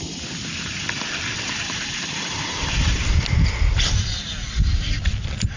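Fishing tackle being handled on a boat deck: a rumbling of handling noise sets in about halfway through, with a few light clicks and one sharp click near the end as the rod and baitcasting reel are picked up and moved.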